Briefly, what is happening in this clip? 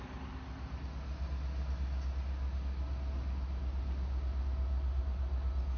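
Norfolk Southern diesel locomotive approaching and passing close by at the head of a double-stack container train: a deep engine rumble that grows steadily louder.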